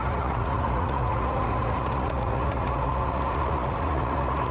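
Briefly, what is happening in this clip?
Sport motorcycle engine running at low speed, heard from a camera mounted on the bike, with rushing noise over the microphone.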